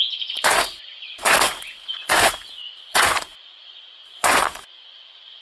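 Small birds chirping throughout, with five footsteps crunching on gravel about a second apart as the loudest sounds. The birdsong carries on alone after the last step.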